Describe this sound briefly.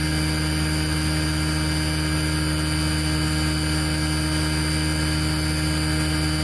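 A steady, unchanging electrical hum.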